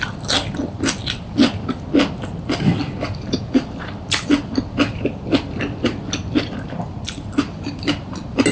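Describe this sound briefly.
Chewing and crunching a mouthful of crispy funchoza, a glass-noodle salad with crisp vegetables.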